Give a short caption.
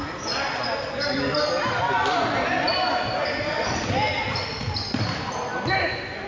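A basketball bouncing on a hardwood gym floor during play, with scattered voices shouting and talking, all echoing in the gym.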